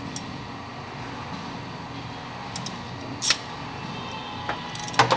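Light clicks of hands working a thin wire cable and a door-popper solenoid with pliers, over a steady hum. One short, sharp burst about three and a half seconds in, and a quick run of clicks near the end.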